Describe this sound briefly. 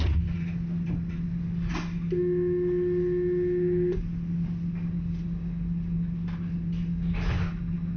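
Alstom Citadis 402 tram standing at a stop: its onboard equipment hums steadily, with a few sharp clicks and knocks.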